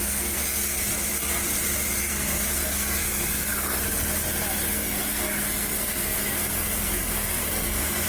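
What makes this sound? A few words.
car engine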